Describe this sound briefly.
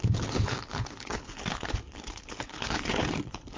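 Foil trading-card packs being opened by hand, the wrappers crinkling and crackling in quick, irregular bursts.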